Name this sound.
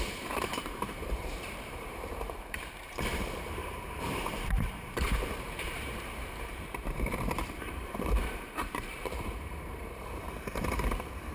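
skateboard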